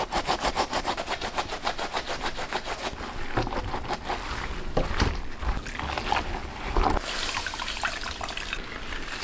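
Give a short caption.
Dishes being washed by hand at a stainless steel sink: tap water running and ceramic dishes clinking. A bowl is set into a wire dish rack.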